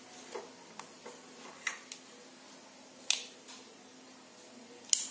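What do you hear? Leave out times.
Small metallic clicks and taps as a hair clipper's blade is handled and seated back onto the clipper body. There are several scattered clicks.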